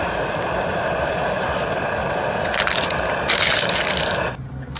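Small gas canister camping stove burning with a steady hiss under a pot of hot water, with two short crackly rustles about three seconds in. The burner sound cuts off suddenly near the end.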